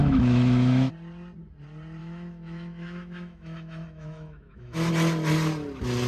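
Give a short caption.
Nissan Hardbody's KA24E 2.4-litre four-cylinder engine running at high, steady revs while the truck spins donuts.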